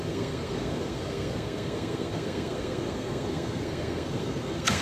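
Steady low rumble of an R179 subway car crawling into the terminal platform, heard from inside the car. A short sharp click cuts in near the end.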